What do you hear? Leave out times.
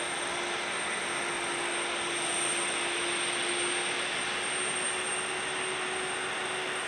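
Airbus A320's twin jet engines at taxi power: a steady rushing whine with a hum holding one pitch and a thin high whistle above it.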